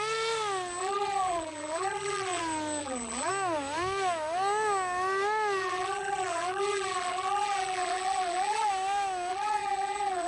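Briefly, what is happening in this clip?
Small RC plane's motor and propeller whining, its pitch rising and falling constantly with the throttle.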